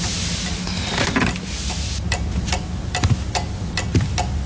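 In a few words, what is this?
clock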